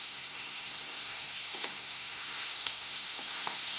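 Lamb chops sizzling steadily in butter in a frying pan, with a few brief clicks of metal tongs against the pan as the chops are moved.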